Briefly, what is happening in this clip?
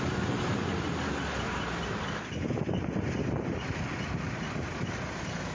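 Diesel engine of a tracked rice combine harvester running steadily.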